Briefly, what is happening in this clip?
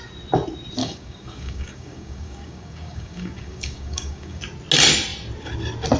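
A metal spoon and fork clinking and scraping as food is scooped from a paper wrapper: a series of sharp clicks.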